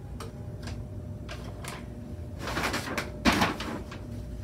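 Sheets of paper being handled and laid over a mask on a heat press: a few light taps and rustles at first, then two louder rustles a little past the middle.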